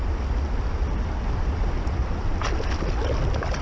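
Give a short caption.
Steady rush of flowing river water, with a low wind rumble on the microphone.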